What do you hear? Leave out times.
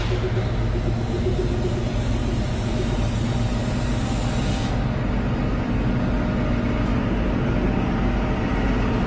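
Steady low drone of an idling diesel engine beside a train.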